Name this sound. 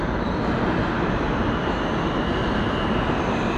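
subway train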